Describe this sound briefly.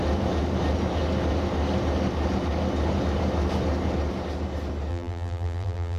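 Diesel-electric locomotives running.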